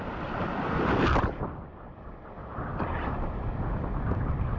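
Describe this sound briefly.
Strong wind buffeting the camera microphone, with the rush of choppy water, as a wing foiler rides.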